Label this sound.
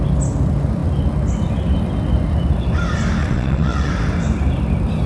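crow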